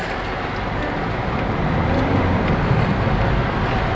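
Engine and road noise inside a Peugeot car's cabin while it drives in city traffic, growing louder over the few seconds with a faint rise in engine pitch about halfway through.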